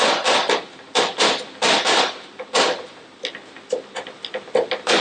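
Kitchen knife chopping tomatoes on a plastic cutting board: a run of quick, uneven knocks, often in pairs, two or three a second.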